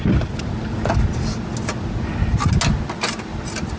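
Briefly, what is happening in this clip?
Scattered light clicks and scrapes of a hand screwing a spin-on oil filter onto its housing and snugging it up, over a faint steady hum.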